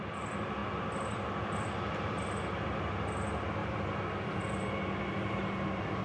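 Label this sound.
diesel locomotive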